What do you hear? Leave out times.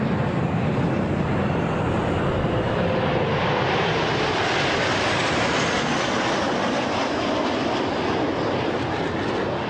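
Jet aircraft flying an aerobatic display, its engine noise loud and continuous. The sound swells and fades as it passes.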